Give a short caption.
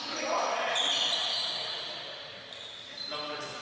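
Echoing gym sounds of a basketball game: players' voices, short high squeaks of sneakers on the court floor, and a basketball bouncing.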